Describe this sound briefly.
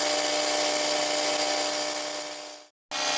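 Sherline milling machine's spindle running with an end mill taking a facing cut across a 4140 pre-hard steel block: a steady whine with several held tones.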